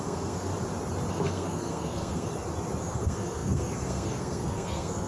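Honeybees buzzing steadily around an opened hive while frames are worked, with a few small knocks. Short bird chirps come in near the end.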